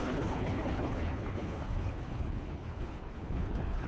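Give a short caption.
Wind rushing over the microphone of a camera on a moving bicycle, over city traffic noise.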